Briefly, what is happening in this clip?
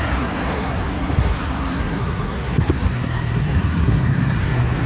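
Steady engine rumble and hiss heard from a distance.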